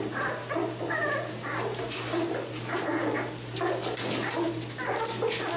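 Nine-day-old Labrador retriever puppies whimpering and squeaking while they nurse, in many short, overlapping calls.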